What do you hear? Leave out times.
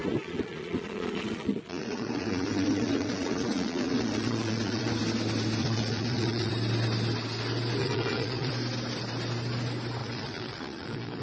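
Diesel engine of a heavily loaded self-loader truck carrying an excavator driving past.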